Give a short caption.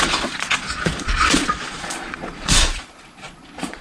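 Footsteps crunching over debris and rubble on a floor, with scattered crackles and a few sharp knocks.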